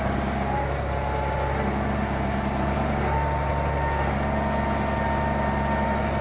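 ZTS 16245 tractor's diesel engine running steadily under load while pulling a corn seeder, heard from inside the cab. A steady high whine sits over the engine and rises a little about halfway through.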